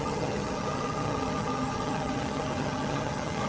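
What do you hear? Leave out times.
John Deere combine harvester running while it cuts soybeans with its draper header.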